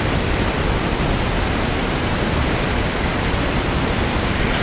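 Steady wind buffeting the microphone, blended with the wash of small waves on a shingle beach. A faint click near the end.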